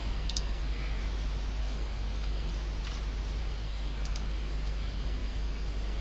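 A few faint, irregular computer mouse clicks as objects are selected and dragged, over a steady low hum.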